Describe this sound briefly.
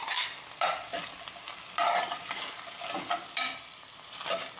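Metal spoon stirring chopped onion into ground beef in a clay cazuela.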